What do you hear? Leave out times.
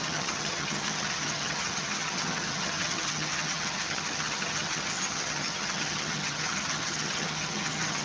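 HO scale 2-8-0 steam locomotive model with a Soundtraxx Tsunami sound decoder running under load, its steam running sound played through the model's small speaker: a steady hiss with no clear beat, mixed with wheels on the track.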